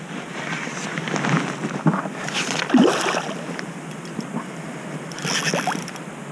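A hooked fish splashing and thrashing at the water's surface beside a canoe while it is reeled in: several irregular splashes, the loudest about two and a half seconds in.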